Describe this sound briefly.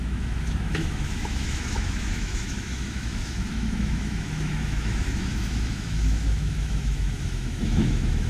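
Steady low outdoor rumble with a few sharp clicks.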